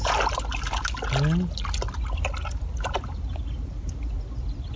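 Hands sloshing and squelching through shallow muddy water and wet mud, with scattered small splashes and drips. A brief rising vocal sound comes about one and a half seconds in.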